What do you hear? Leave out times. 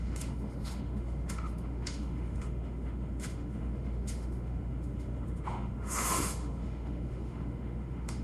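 Close-up chewing and wet mouth clicks of a person eating beef bulgogi and noodles with chopsticks, over a steady low hum.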